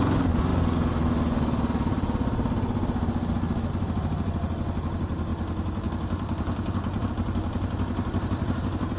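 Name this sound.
motorcycle engine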